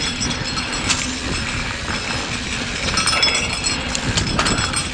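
Mountain bike riding down a loose, powdery dirt trail: a steady rumble of tyres on dust with wind buffeting the helmet-mounted camera, broken by sharp rattles and clacks of the bike over bumps, about a second in and again a little after four seconds.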